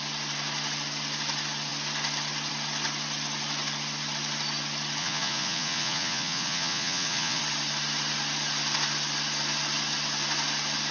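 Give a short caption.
Farm machine's engine running steadily at a constant speed.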